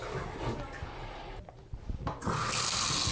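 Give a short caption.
Bathroom faucet running a thin stream into a ceramic sink basin and down the drain, fading away. After a brief gap.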